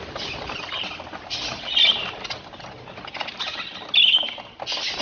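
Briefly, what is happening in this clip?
A flock of budgerigars chirping and chattering in short, overlapping calls, with wings flapping as birds flutter between the feed dishes.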